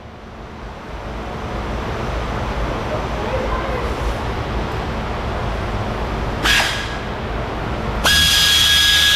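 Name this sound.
air tool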